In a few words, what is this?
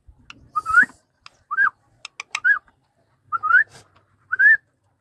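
whistle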